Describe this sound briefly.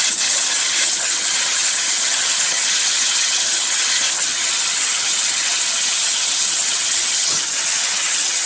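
Laser cutting machine cutting sheet metal: a steady high hiss of the cutting head's gas jet as it pierces and cuts, with a few faint clicks.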